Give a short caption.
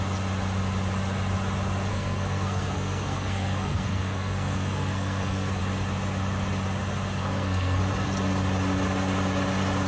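Diesel engine and hydraulics of a long-reach excavator dredging from a pontoon.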